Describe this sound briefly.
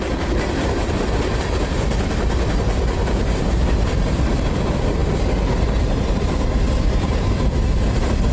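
Freight cars of a passing train rolling by at close range: a steady rumble of steel wheels on the rails.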